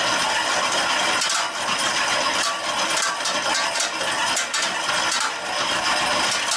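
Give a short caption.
Spinning bike's flywheel and drivetrain whirring steadily under hard pedalling through a work interval.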